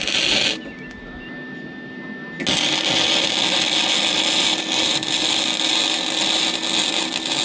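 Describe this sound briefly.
Electric arc welding on metal.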